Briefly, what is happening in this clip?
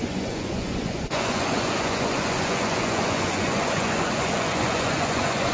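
Steady rushing of water over a small rocky cascade, in a run of short outdoor clips whose background noise shifts at each cut and grows a little louder in the final stretch.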